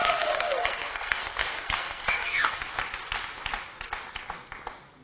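Audience applauding, with a few voices over the clapping at the start; the applause thins out and dies away near the end.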